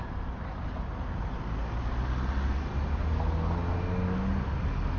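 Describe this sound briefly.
City road traffic: cars passing on a street, a steady low rumble throughout.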